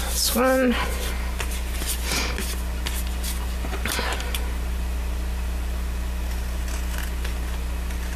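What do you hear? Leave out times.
Scissors cutting and trimming cardstock: a string of short snips and paper-handling rustles over a steady low electrical hum.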